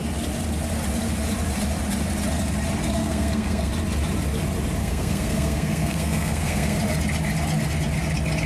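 Classic Chevrolet cars, an early-1970s C10 pickup and then a 1963 Impala, rolling slowly past one after another, their engines running with a steady deep exhaust rumble.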